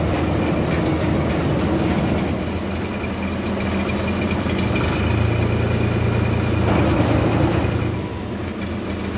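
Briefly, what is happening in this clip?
John Deere 1520 tractor engine running with the PTO driving a Krone KR 125 round baler, whose rollers and chains turn with some squeaking, normal for a baler just started up. The engine note shifts a few times as the throttle is nudged.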